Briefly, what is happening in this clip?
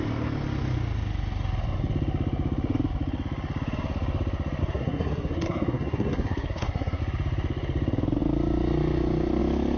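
Off-road dirt bike engine being ridden under constantly changing throttle, its note repeatedly rising on the gas and dropping off again. Occasional sharp knocks and clatter come from the bike over rough ground.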